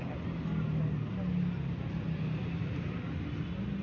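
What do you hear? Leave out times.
Busy city-street ambience: steady traffic noise with passers-by talking in the background.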